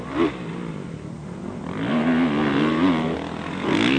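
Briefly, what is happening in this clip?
Motocross dirt bike engine revving up and down over and over as the throttle is opened and closed through jumps and turns.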